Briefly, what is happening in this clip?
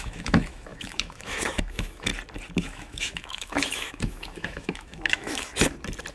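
Two people eating curry and rice with their hands: chewing and mouth smacks mixed with fingers squishing and scraping food on plates, as a string of irregular small clicks and smacks.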